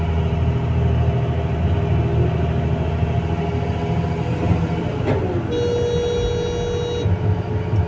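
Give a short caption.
Excavator's diesel engine running steadily under load with its hydraulics working as the bucket digs and swings.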